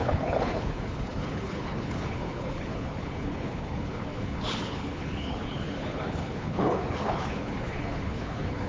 Ascolto il tuo cuore, città, I listen to your heart, city. Several chapters **SCROLL DOWN FOR ALL RECORDINGS** - Three ambiances April 25 in the time of COVID19 Soundscape
"Three ambiances April 25 in the time of COVID19" Soundscape
Chapter LVI of Ascolto il tuo cuore, città. I listen to your heart, city
Saturday April 25th 2020. Fixed position on an internal terrace at San Salvario district Turin, forty six days after emergency disposition due to the epidemic of COVID19.
Three recording realized at 11:00 a.m., 6:00 p.m. and 10:00 p.m. each one of 4’33”, in the frame of the project (R)ears window METS Cuneo Conservatory) (and maybe Les ambiances des espaces publics en temps de Coronavirus et de confinement, CRESSON-Grenoble) research activity.
The thre audio samplings are assembled here in a single audio file in chronological sequence, separated by 7'' of silence. Total duration: 13’53”
25 April 2020, 11:00